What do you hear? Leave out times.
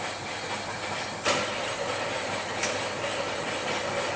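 Vertical milling machine running, its face mill cutting across the top surface of a metal workpiece clamped in a vise: a steady machine drone.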